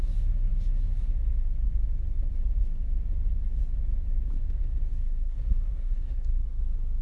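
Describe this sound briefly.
Car driving slowly, heard from inside the cabin: a steady low rumble of engine and tyres on the road.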